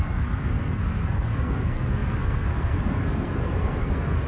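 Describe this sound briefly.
Steady low rumble of open-air background noise, with a few faint bird calls above it.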